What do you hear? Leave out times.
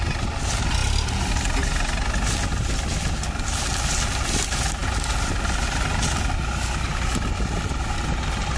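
Diesel engines of two farm tractors, an Eicher 551 and a Hindustan, running steadily under load while hauling a sugarcane-laden trolley stuck in mud.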